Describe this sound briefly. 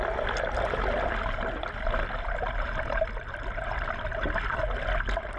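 Water rushing past an action camera dipped in the sea behind a moving boat, heard as a steady muffled churning.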